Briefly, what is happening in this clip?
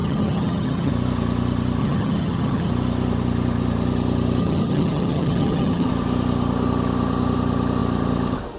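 2013 Triumph Tiger 1050 Sport's three-cylinder engine idling steadily through an SC Project aftermarket exhaust.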